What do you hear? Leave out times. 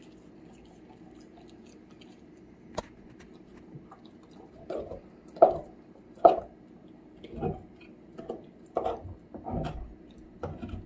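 A dog gnawing and licking a raw marrow bone: irregular clicks and wet smacks of teeth and tongue on the bone.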